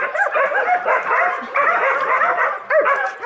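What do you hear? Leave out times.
Several hunting hounds baying at wild boar, a rapid run of overlapping barks that never lets up.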